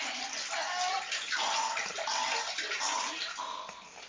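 A boy's mock retching and vomiting over a toilet, with liquid splashing into the bowl: gagging noises over a watery splashing that fades near the end.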